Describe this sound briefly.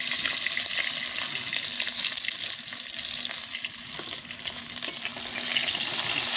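Round snacks deep-frying in hot oil in a metal kadai, a steady sizzle, with a long metal slotted spoon stirring and turning them.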